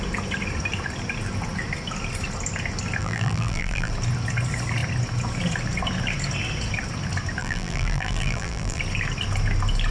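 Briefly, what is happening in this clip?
Cat crunching dry kibble from a stainless steel bowl: a steady stream of small, irregular crunches.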